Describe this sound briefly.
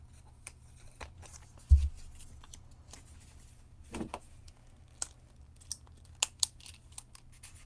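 Hands handling trading cards and small items on a table: scattered light clicks and taps.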